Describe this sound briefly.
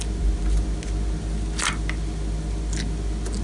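Scattered sharp clicks, crackles and soft sticky pops as slime is handled: plastic slime containers being picked up and tipped, and slime pieces dropped into a glass tray. A faint steady hum lies underneath.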